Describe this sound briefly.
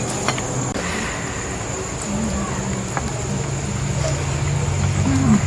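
Crickets chirping steadily in a continuous high-pitched drone, with scattered soft clicks and rustles of crusty bread being pulled apart and eaten close by.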